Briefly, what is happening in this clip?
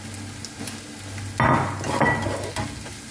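A slotted spatula scraping and knocking against a nonstick frying pan of scrambled eggs.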